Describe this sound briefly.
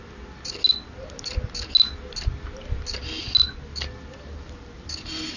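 A Fujifilm X-Pro1 with an XF 35mm f/1.4 lens, autofocus triggered again and again: four short clicks, each with a brief high beep, and a faint hum between them.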